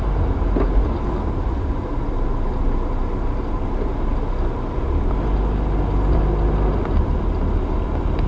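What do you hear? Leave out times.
Steady low rumble of a car driving on a city road, heard from inside the cabin through a dashcam, with a faint steady high hum.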